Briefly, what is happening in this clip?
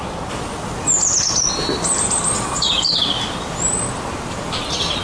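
Songbirds singing.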